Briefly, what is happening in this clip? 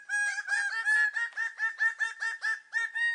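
Bird-of-paradise calling in loud runs of rapidly repeated notes.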